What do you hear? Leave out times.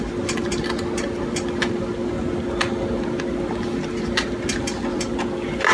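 Seasoning shaken from a plastic shaker onto gravy in a skillet.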